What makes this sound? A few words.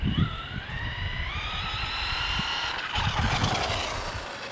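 RC car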